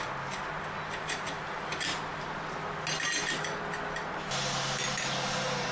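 Light metallic clinks as clutch friction discs and steel plates are set one by one into the clutch drum of an A4RA automatic transaxle. There is a single clink about two seconds in, a quick cluster around three seconds and another near five seconds, over a faint steady low hum.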